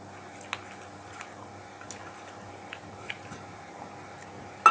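A few faint short clicks of eating from a steel plate by hand, then near the end one sharp metallic clink with a brief ring as a steel serving spoon knocks against the steel dishes.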